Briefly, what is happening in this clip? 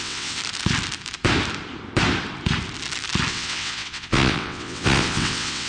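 Aerial fireworks display.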